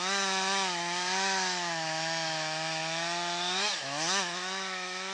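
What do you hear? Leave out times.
Two-stroke chainsaw running at high revs while cutting into a felled beech trunk.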